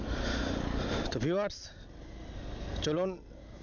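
Motorcycle engine running with road noise while riding at low speed, with two short spoken syllables over it.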